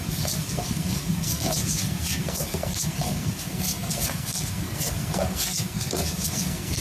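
A puppy's claws clicking and pattering irregularly on a hard tiled floor as it scampers, over a steady low hum.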